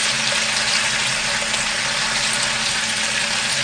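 Honey-soy marinade bubbling and sizzling in a hot frying pan over a gas burner: a steady hiss with fine crackles.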